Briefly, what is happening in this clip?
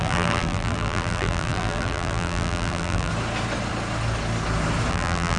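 Excavator's diesel engine running steadily as it digs and loads earth.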